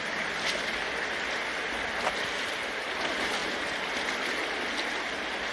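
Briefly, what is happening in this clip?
Water rushing steadily through a brick culvert, heard as an even hiss.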